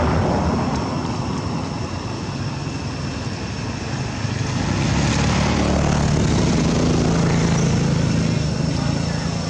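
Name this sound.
vehicle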